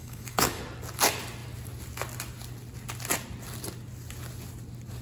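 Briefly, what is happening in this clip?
Plastic wrapping crinkling as gloved hands pull it off a small plaster mould.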